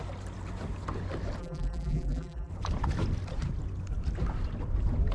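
Wind buffeting the microphone over water lapping at a small boat, with a steady low rumble and a few short ticks and splashes as a fish is reeled in to the boat on a baitcasting rod.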